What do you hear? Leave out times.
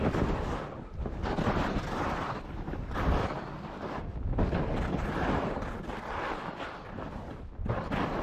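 Skis scraping and chattering over hard, chopped-up snow through a run of turns.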